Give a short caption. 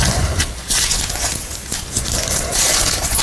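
Trading-card pack wrapper being torn open and crinkled by hand: several short, faint rips and rustles.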